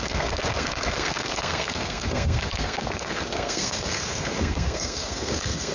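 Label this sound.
hail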